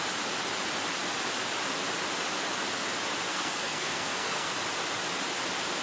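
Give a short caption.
Whitewater river rapids rushing, a steady, even hiss of water that does not change.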